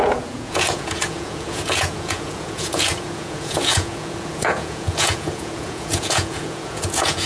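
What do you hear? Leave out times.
Kitchen knife cutting fresh red and yellow bell peppers on a wooden cutting board: crisp crunchy slicing.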